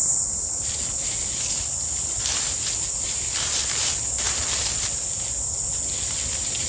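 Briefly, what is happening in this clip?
Steady high-pitched insect chorus, with a few faint rustles of hens scratching and pecking in dry leaf litter.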